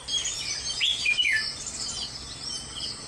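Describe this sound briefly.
Red-whiskered bulbul singing.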